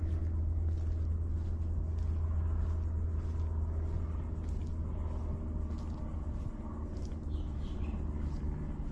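Steady low rumble of distant road traffic under footsteps on a trail at an even walking pace, about two steps a second. A bird gives a few short chirps about seven and a half seconds in.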